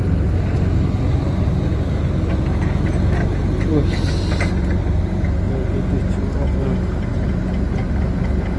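Sany SY135F excavator's diesel engine idling steadily, with a brief hiss about three and a half seconds in.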